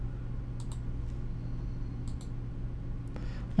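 Computer mouse clicks, a few sharp clicks coming in pairs, as an image is chosen from a media library, over a steady low electrical hum.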